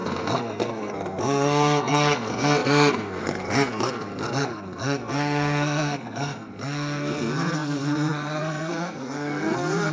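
Redcat Rampage MT V3 1/5-scale RC monster truck's 32cc Zenoah G320 two-stroke engine, fitted with an ESP race-ported head, revving up and falling back several times as the throttle is worked, with steadier running in between.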